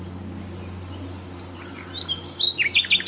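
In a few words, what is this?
bird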